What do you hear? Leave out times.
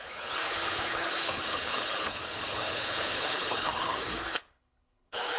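Ryobi cordless drill boring through a drawer slide's mounting hole into the wooden frame.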